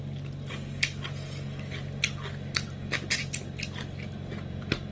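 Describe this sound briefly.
A person chewing a mouthful of rice and fish curry eaten by hand, with frequent short wet mouth clicks and smacks, over a steady low hum.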